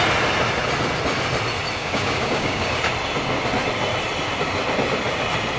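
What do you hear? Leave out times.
JR Freight EF210 electric locomotive passing at the head of a long freight train of container wagons.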